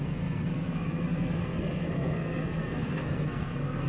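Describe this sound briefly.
Vehicle engine running steadily at idle, a continuous low hum.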